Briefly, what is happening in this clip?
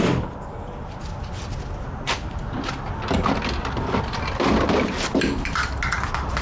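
Plastic storage bins of plumbing fittings being handled and set down.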